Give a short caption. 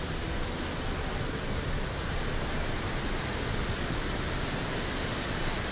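Waterfall cascading down a narrow rock chute: a loud, steady rush of water.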